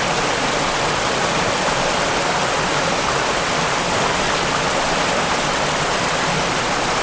Březinovy sady, Jihlava, Česko - plameňáci v noci
zoo pozdě večer, občas se ozve nějaká šelma, ale hlavně plameňáci nemůžou usnout